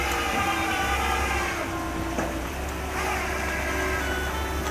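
Engine running steadily, its pitch dipping and then rising again around two to three seconds in, over a low rumble of wind on the microphone.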